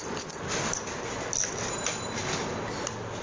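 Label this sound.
keys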